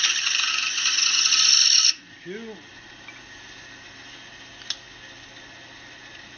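Pegas scroll saw blade cutting through a small block of wood for about two seconds, a loud rasping buzz that stops abruptly as the cut finishes. After it there is only a quiet steady hum, with a single sharp click about five seconds in.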